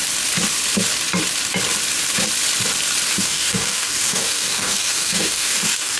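Beef fried rice sizzling in a hot nonstick wok as a wooden spatula stirs and tosses it. The spatula scrapes the pan in quick strokes, about two to three a second, over a steady hiss, as the rice is stir-fried to dry and firm the grains.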